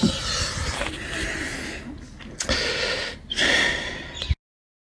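Phone microphone handling noise: rubbing and scraping with a few sharp knocks as the phone is brought out of the fuel tank's filler hole. The sound then cuts off suddenly to dead silence near the end.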